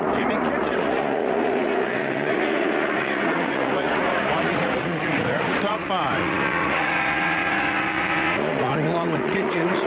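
ARCA stock-car V8 engines racing at speed, several overlapping, their pitches rising and falling as the cars run past. From about five and a half to eight seconds in, one engine holds a steady pitch.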